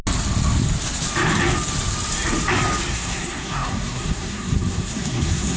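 Steady low rumble of coach diesel engines in a covered bus station, with brief snatches of people's voices about one and two and a half seconds in.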